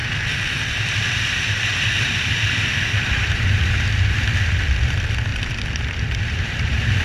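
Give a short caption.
Steady wind rushing over the microphone of a camera worn by a skydiver flying under an open parachute canopy, a low buffeting rumble under a constant hiss.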